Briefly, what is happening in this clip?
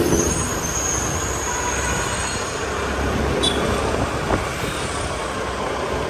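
Street traffic heard from a moving scooter: a low rumble of wind and road noise over the scooter's engine and the surrounding autorickshaws and cars.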